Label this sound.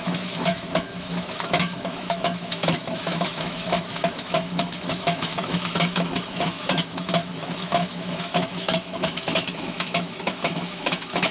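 stand mixer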